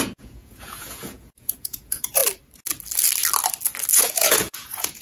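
Protective plastic film being peeled off a laser-cut crescent-moon decoration and crumpled in the hand: scattered crackles at first, then a louder run of crackling and tearing rustles over the second half.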